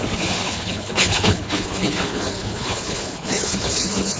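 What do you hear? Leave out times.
Stiff nylon dish brush scrubbing a glass-ceramic cooktop through a white cleanser.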